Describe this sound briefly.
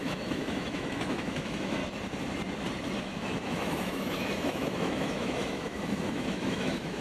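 Freight train boxcars rolling past: a steady noise of steel wheels on the rails, with light clacking over the rail joints.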